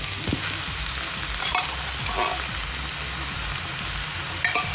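Browned ground beef and onion sizzling in a skillet, with a few sharp spoon clicks and scrapes as condensed cream of mushroom soup is spooned out of the can into the pan, two about one and a half seconds in and a quick cluster near the end.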